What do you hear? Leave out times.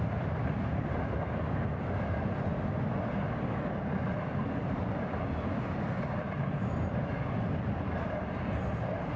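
Double-stack intermodal freight cars of a Florida East Coast Railway train rolling past: a steady, unbroken rumble of steel wheels on the rails.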